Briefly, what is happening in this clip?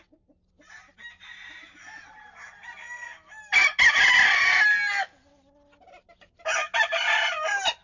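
Gamecock roosters crowing.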